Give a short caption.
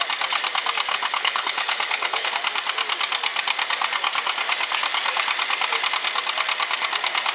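Farm tractor engine running hard under load while pulling the sled, its exhaust firing in a fast, even beat.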